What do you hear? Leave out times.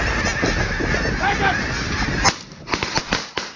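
A huge flock of geese honking continuously overhead, many calls overlapping.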